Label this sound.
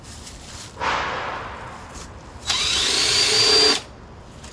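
power drill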